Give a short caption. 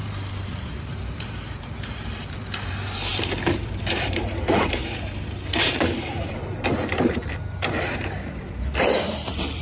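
Brushless-powered Traxxas TRX-4 Sport RC truck driving on pavement.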